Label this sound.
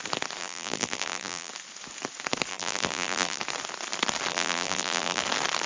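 rain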